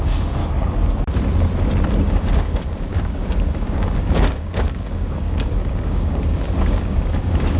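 Honda CR-V driving over a rough dirt road, heard from inside the cabin: a steady, loud low rumble of tyres and suspension, with several sharp knocks and clatters as it goes over stones and bumps.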